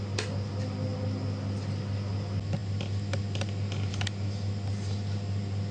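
Light plastic clicks as the WPL C24 RC crawler's camper shell is fitted onto the truck body: one sharp click about half a second in, then a few lighter ones between about two and a half and four and a half seconds in, over a steady low hum.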